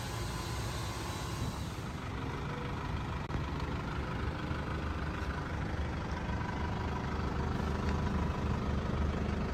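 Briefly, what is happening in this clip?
Isuzu Traga light truck's engine idling steadily.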